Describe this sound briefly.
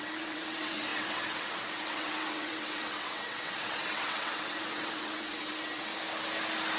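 Nilfisk CFM S2B industrial wet-and-dry vacuum running steadily, sucking air through its floor nozzle: an even rushing hiss over a constant low hum.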